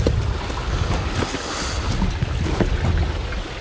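Wind buffeting the camera microphone, a loud irregular low rumble, with a few short crunches of footsteps on rocky ground.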